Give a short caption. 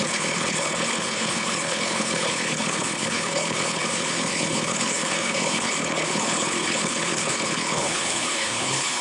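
Two-stroke chainsaw engine running at high speed.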